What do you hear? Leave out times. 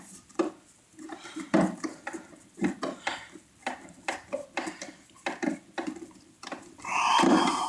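Screwdriver turning a duplex receptacle's mounting screws into its box: a run of small metallic clicks and rasping scrapes.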